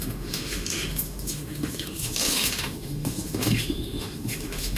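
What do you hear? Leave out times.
A person eating prawn curry and rice by hand: wet chewing and mouth smacks with many small clicks, and the squish of fingers mixing rice in curry, over a faint steady hum.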